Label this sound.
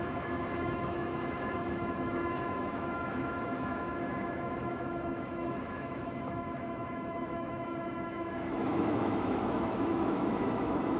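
steam train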